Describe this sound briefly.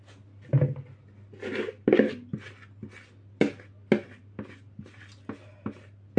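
Spoon and spatula scraping and knocking against a plastic mixing bowl and a metal cake tin as chocolate cake batter is scraped into the tin.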